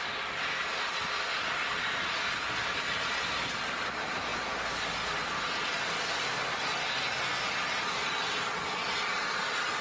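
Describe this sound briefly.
Steam-hauled train rolling slowly along the rails, with a steady squeal from the wheels and the clatter of the train over the track.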